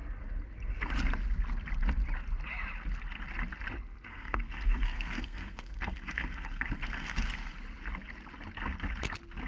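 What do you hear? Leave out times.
Wind buffeting a microphone mounted on a radio-controlled model trimaran, over the rush and hiss of water and spray streaming past the hull as it sails fast in strong gusts, with frequent sharp splashes.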